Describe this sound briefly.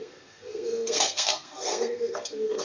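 Pigeon cooing.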